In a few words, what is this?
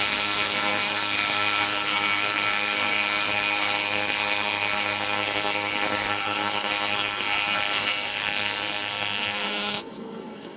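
TIG welder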